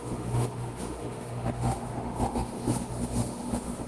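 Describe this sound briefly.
Aquarium water running and bubbling steadily, with a steady low hum underneath.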